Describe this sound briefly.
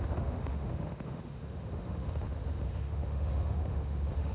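A fishing boat's engine running, a steady low rumble, with wind buffeting the microphone in gusts.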